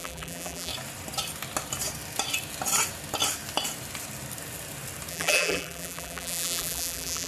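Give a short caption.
Metal spatula scraping and stirring fried rice in a metal wok while it sizzles.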